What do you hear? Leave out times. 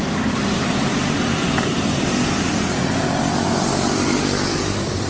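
A pack of quarter midget race cars lapping a dirt oval, their single-cylinder Briggs & Stratton Animal engines running together at full throttle.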